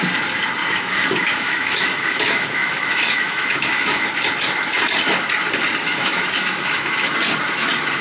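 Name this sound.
model railway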